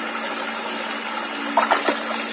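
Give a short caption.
River water trickling and sloshing under a steady high-pitched hiss.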